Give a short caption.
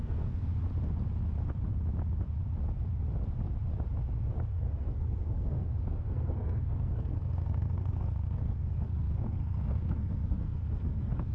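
Cruiser motorcycle engine running under way.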